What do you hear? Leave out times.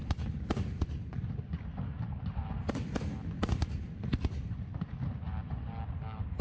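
Aerial fireworks display: shells bursting in irregular sharp bangs over a continuous low rumble of launches and echoes.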